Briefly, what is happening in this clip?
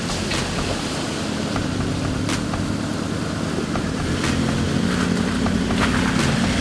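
Toyota Land Cruiser 4WD engines running at low speed as the vehicles crawl through a flooded mud rut.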